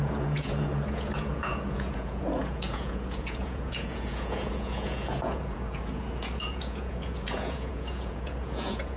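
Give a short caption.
Chopsticks and dishes clinking at a dining table during a meal: scattered light clicks and taps of utensils on bowls and a glass.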